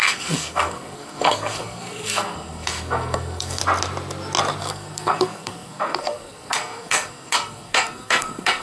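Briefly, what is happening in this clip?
Hammer striking a bicycle crank arm and bottom-bracket spindle, metal on metal with a short ring.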